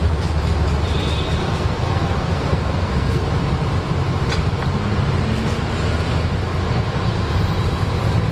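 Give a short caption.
Loud, steady low rumble of street traffic, with a few light clicks.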